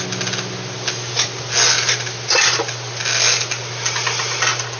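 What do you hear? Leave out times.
Handling noise: scattered clicks, taps and rustling as a person moves about and handles things, over a steady low electrical hum.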